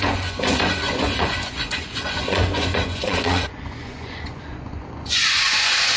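Hand rubbing oil over a hot dosa tawa in quick strokes, about three a second, to grease it. After a short lull, appam batter poured from a ladle hits the hot tawa, and a loud, steady sizzle starts about five seconds in.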